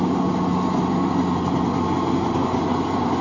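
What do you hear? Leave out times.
Kubota L4508VN tractor's diesel engine running steadily under load, pulling a rotary tiller through a flooded paddy field.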